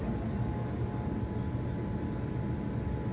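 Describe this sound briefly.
Cabin noise inside a Boeing 787-9 in descent: a steady deep roar of airflow and its GEnx engines.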